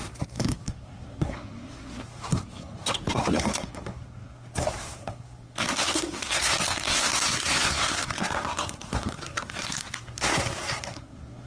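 Clear plastic packaging bag crinkling and rustling as a handheld air blower is unwrapped, with scattered short handling knocks. A long run of dense rustling in the middle, then it dies down near the end.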